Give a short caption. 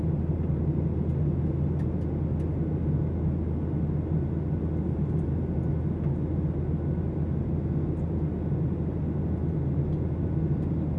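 Cabin noise of a Boeing 737-800 in flight, heard at a window seat over the wing: its CFM56 turbofan engines and the airflow past the fuselage make a steady, even noise that sits low, with a low hum underneath.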